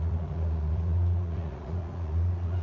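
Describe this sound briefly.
Live steam 0-4-0 locomotive standing in steam over a low steady rumble.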